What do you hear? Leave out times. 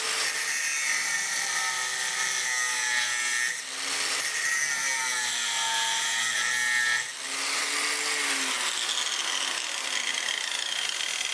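Angle grinder with an abrasive cut-off disc running and cutting through a metal flat bar held in a vise, its motor whine wavering as the disc bites.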